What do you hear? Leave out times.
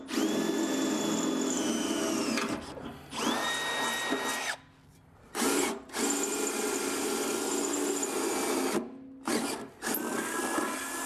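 Cordless drill with a quarter-inch bit drilling through a steel pickup frame in several bursts with short pauses, its motor whine climbing as it spins up and dropping away as each burst stops. Both marked holes are drilled in turn.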